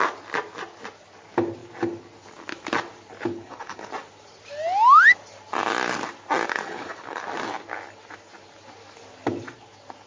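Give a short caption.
A slime-filled rubber balloon handled and squeezed, giving rubbery squeaks, squelches and clicks.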